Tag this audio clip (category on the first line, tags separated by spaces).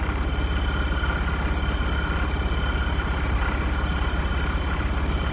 Sound effects > Other mechanisms, engines, machines
engine machine motor motor-cycle